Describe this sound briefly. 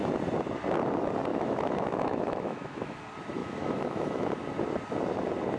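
Caterpillar 320D hydraulic excavator's diesel engine running steadily.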